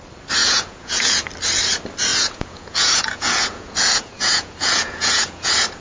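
Aerosol can of Plasti Dip rubber coating sprayed onto a car wheel in quick short passes: about a dozen brief hisses, roughly two a second, after a short pause at the start.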